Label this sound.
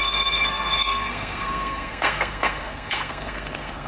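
bell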